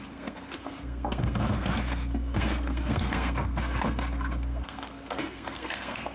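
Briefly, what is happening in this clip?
Groceries being packed into a fridge: plastic bags rustling and rigid plastic meat trays clicking and knocking against each other and the shelves, a series of short irregular knocks.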